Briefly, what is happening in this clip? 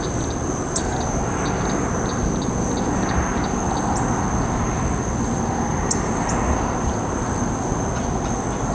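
Steady insect chorus of crickets, two high continuous trills, with a few low bumps.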